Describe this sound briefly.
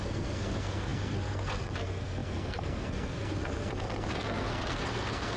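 Heavy wind buffeting the microphone while travelling, with a steady low drone underneath.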